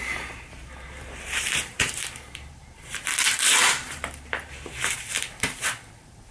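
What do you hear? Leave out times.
A boxing glove being handled and pulled onto a hand: several short bursts of rubbing and scuffing.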